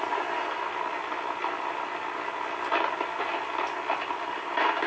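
Hallicrafters SX-100 Mark 1 shortwave receiver hissing static through its speaker, with a faint steady tone and a few short crackles.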